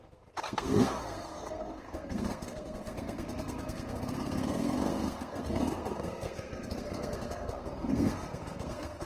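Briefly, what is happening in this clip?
Enduro dirt bike engines revving in short bursts.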